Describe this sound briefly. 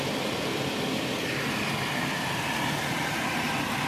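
Kitchen extractor fan above the hob running steadily: an even rushing noise with a low, constant hum.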